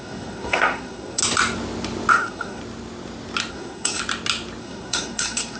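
Light metal clicks and taps from a nut and washer being threaded by hand onto the bolt of a diaphragm air pump's new diaphragm assembly. The clicks are scattered and irregular, the sharpest about two seconds in, with a small cluster near the end.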